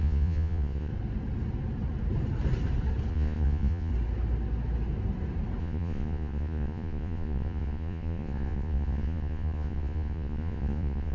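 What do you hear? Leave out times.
City bus under way: a steady low rumble of engine and road noise.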